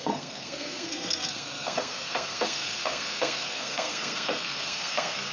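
Dosa batter sizzling on a hot nonstick tawa while the back of a steel ladle spreads it in circles, scraping softly about twice a second.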